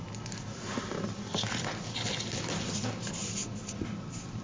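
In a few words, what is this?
paper wrapping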